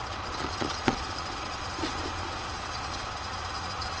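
Room tone of a recording microphone: steady hiss with a low hum, broken by a few faint clicks about one and two seconds in.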